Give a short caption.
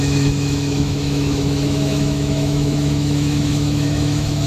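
Aircraft engine running with a loud, steady hum whose pitch rises slowly and evenly throughout.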